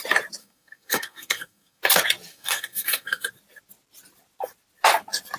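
Cardstock box being handled, pressed and folded by hand: paper rustling and crinkling in short, separate bursts.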